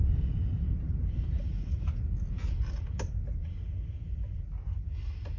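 A low, steady hum with a few faint, light clicks and ticks of fingers and thread handled against the sewing machine's plastic thread guides near the needle.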